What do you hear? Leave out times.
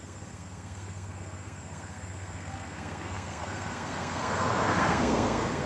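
A road vehicle passing.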